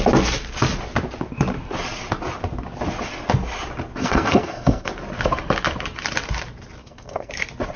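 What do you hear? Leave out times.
Hand rustling and crinkling of trading-card packaging as a Topps Chrome Black box is opened: the cardboard lid and foam insert are handled, with irregular crinkles and small clicks.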